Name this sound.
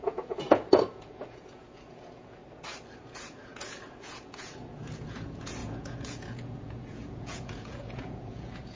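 spray can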